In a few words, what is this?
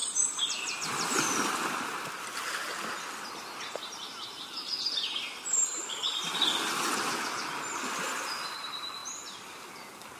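birds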